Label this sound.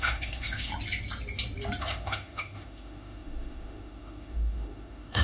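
whisk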